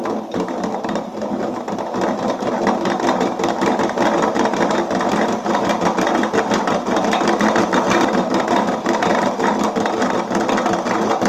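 Bajaj CT 100 crankshaft turned by hand through its connecting rod, its main bearings giving a continuous fast rattling grind that grows slightly louder as it goes on. The mechanic reads the noise as worn crankshaft bearings that need replacing.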